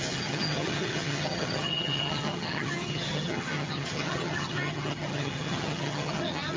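Busy city street ambience: a steady low rumble of traffic under the voices of people talking around.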